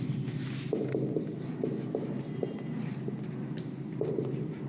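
Marker pen writing on a whiteboard: short, irregular taps and strokes of the tip as numbers are written, over a low steady hum.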